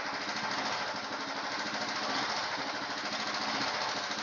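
Royal Enfield single-cylinder four-stroke motorcycle engine running steadily, with a fast, even firing rhythm. It is running with the choke open, so the mixture is too rich.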